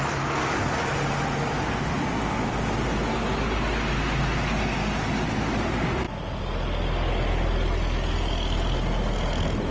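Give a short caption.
Old heavy diesel trucks driving past on a road, with loud, steady engine rumble and tyre noise amid other traffic.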